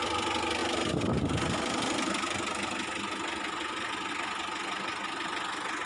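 Mitsubishi L300 van's engine idling steadily, with a brief louder rumble about a second in. The sound cuts off abruptly near the end.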